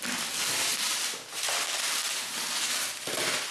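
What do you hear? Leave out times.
Styrofoam packing peanuts and plastic bubble wrap crunching and crinkling as hands dig through a packed cardboard box, in an uneven run of crackles and rustles.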